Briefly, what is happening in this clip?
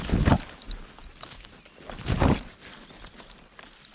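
Footsteps on a woodland trail.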